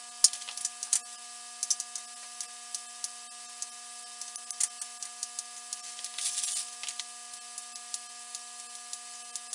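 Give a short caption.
Kitchen scissors snipping slices of bread into cubes.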